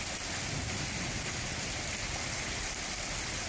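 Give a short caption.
Steady rain falling on muddy ground and standing water, with scattered drops ticking close by.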